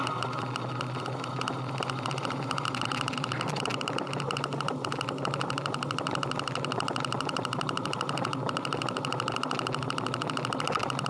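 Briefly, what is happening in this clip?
Motor vehicle engine running steadily with road and wind noise, at an even level with no sudden events.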